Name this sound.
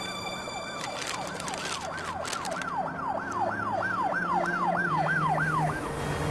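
siren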